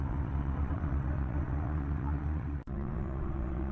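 A Porsche 911 Turbo's twin-turbo flat-six running steadily at low revs as the car pulls away. About two and a half seconds in, a hard cut brings in a Ferrari F430's V8, also running steadily at low revs.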